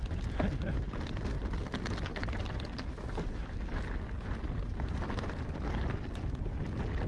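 A mountain bike rolling fast down loose, rocky singletrack: a steady wind rumble on the action camera's microphone, with the tyres crunching over loose rocks and gravel and many quick clicks and rattles from stones and the bike.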